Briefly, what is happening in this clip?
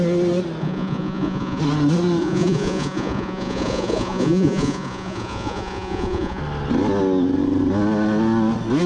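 Honda two-stroke motocross bike ridden hard on a dirt track.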